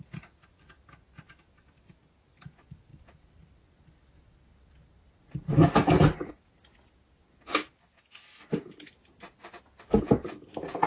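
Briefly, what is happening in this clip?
Hands handling a Ruger Mark IV SSH pistol and its small aluminium optic-mount parts while swapping the top mount: scattered small clicks, taps and scrapes of metal.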